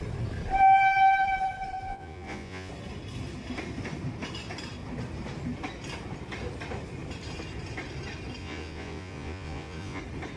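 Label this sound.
train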